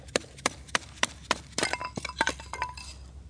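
A Mora knife being batoned through thin firewood to split kindling: a baton strikes the back of the blade in quick, even knocks, about three a second.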